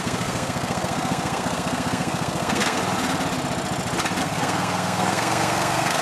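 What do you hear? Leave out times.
A 15-horsepower lawn tractor engine running steadily just after a cold start on full choke.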